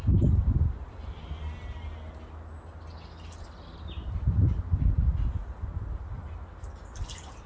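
Barn owl bathing in a shallow water dish, splashing and flapping its wings in two bursts: one about half a second in, the other around five seconds in.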